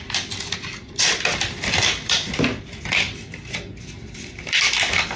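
Plastic blister packaging of a lipstick being handled and opened: a run of irregular crackling clicks and short scraping snips, loudest in a cluster near the end.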